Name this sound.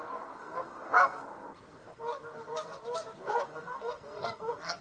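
goose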